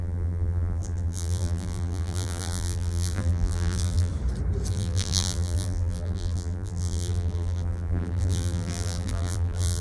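Short scraping strokes in irregular succession, over a low steady hum.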